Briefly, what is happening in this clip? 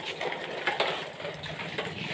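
Plastic toy trucks tied together in a convoy, rolling and rattling over tiled and concrete ground as they are pulled along on a string, with an uneven run of small clatters from the wheels and bodies.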